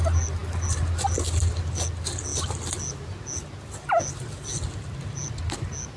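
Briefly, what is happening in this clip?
Grey francolin foraging on dry soil: scattered short clicks of its bill pecking and scratching the ground, with a few brief soft chirps.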